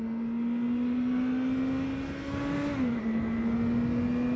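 Honda CBR650R's inline-four engine pulling under acceleration, its pitch climbing steadily, then dropping with an upshift a little over two and a half seconds in and climbing again, over a rush of wind noise.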